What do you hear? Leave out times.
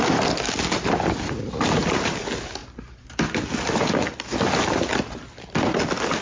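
Thin plastic trash bag crinkling and rustling as hands rummage through it among boxes and plastic packaging.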